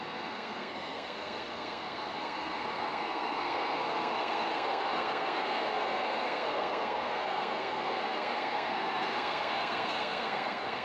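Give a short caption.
Wagons of an intermodal freight train loaded with trailers and swap bodies rolling past, a steady loud rush of wheels on rail.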